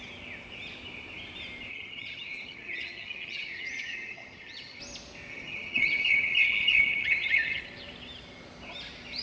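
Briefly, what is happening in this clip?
Small birds chirping and singing in repeated bursts of quick, high notes, with a faint steady hum underneath.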